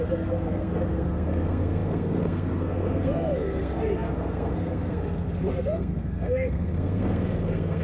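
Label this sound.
ATV engine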